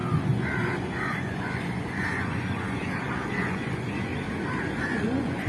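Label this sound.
bird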